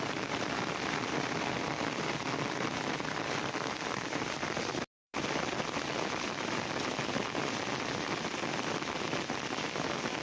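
Steady rain falling. The sound drops out for a moment a little over halfway through.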